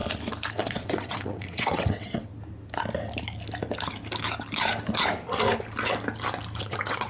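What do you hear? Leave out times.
Golden retriever chewing cucumber pieces: a dense, irregular run of wet, crisp crunching and smacking.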